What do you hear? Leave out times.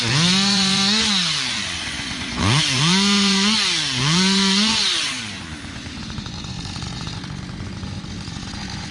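Petrol chainsaw revving up in repeated short bursts and dropping back to a steady idle between them, as when cutting branches off a felled tree.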